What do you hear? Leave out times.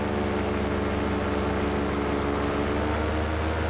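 Air Conception Nitro 200 paramotor's two-stroke engine and propeller running steadily in flight.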